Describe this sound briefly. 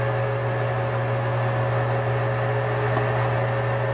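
Metal lathe running with its four-jaw chuck spinning, a steady low hum and a steady whine over a noisy hiss from turning a tool-steel cam.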